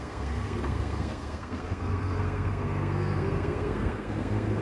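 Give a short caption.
JCB telescopic handler's diesel engine running as the machine drives about, its note rising and falling with the throttle.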